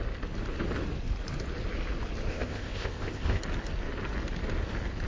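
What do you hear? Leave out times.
Wind buffeting an action camera's microphone as a Nukeproof Pulse downhill mountain bike rides fast down a dirt trail: a constant rumbling rush of air and tyre noise, broken by frequent knocks and rattles as the bike goes over bumps.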